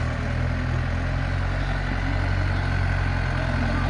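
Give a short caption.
Yanmar farm tractor's diesel engine running steadily while the tractor pushes crushed stone with its front blade.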